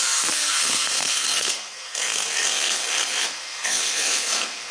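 Angle grinder grinding into the car's steel sill panel, disc on sheet metal. It eases off briefly about two seconds and three and a half seconds in and drops away near the end.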